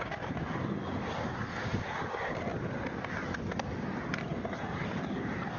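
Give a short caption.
Skateboard wheels rolling on the concrete of a bowl, a continuous rumble that rises and falls as the skater carves the transitions.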